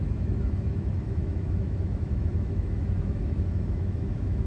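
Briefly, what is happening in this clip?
Boeing 757-300 jet engine starting, heard in the cabin from a window seat over the wing.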